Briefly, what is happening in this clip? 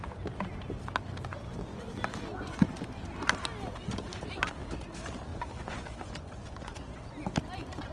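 Field hockey sticks tapping and striking balls on artificial turf.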